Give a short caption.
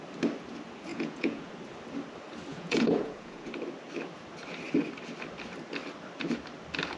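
Small metal tool clicking and scraping against the brass SMA antenna nut on a handheld radio as the nut is worked loose, in irregular taps and clicks.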